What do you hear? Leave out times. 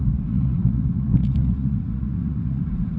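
Steady low rumble of engine and road noise inside a car's cabin while driving, with a couple of brief faint clicks or rattles.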